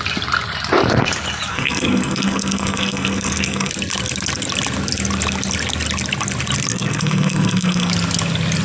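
Water pouring out of the end of a drain hose and splashing into a puddle, with a steady trickling patter, as a fish tank is emptied. A single loud thump about a second in.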